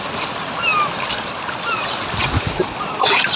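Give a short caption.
Shallow freshwater trickling faintly over stones into a rock pool, with small bubbling chirps.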